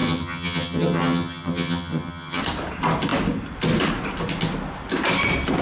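Irregular metal clanks, knocks and creaks as the stripped cab of a 1980 Chevy C10 pickup is worked loose from its frame while hanging from a shop crane, with a short, higher squeak about four and a half seconds in.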